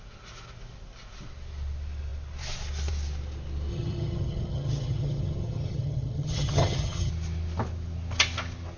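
A picture book being handled and its paper pages turned: two brief rustles about two and a half and six and a half seconds in, then a few light clicks and taps near the end, over a low steady hum.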